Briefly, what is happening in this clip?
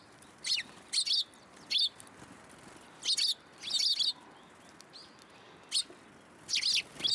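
Eurasian tree sparrows chirping: short, sharp chirps in quick clusters.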